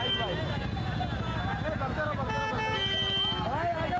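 Vehicle horns honking in two blasts, a short one at the start and a longer one about two and a half seconds in, over shouting voices and the low rumble of vehicles.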